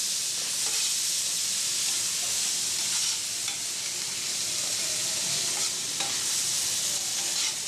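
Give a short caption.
Diced onion, chicken thigh and chorizo frying in hot olive oil in a steel paella pan, with a steady sizzle. A spatula stirs the pan, scraping and knocking against it now and then.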